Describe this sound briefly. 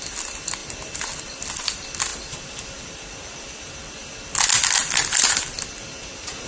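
Stickerless 3x3 Rubik's-type cube being turned by hand through an F2L algorithm: light plastic clicks of the layer turns.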